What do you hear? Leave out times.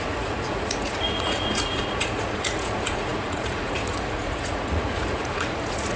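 Eating rice and mutton curry by hand: fingers mixing and squishing rice on a plate, with chewing and scattered sharp wet clicks. A faint steady hiss lies underneath.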